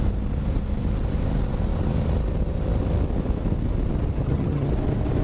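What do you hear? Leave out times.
Wind rushing over the microphone at road speed, with the Honda NC750X's parallel-twin engine running steadily underneath as the motorcycle cruises.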